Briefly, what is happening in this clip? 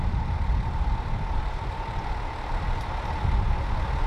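Fire engine's diesel engine idling: a steady low rumble with a thin steady whine above it.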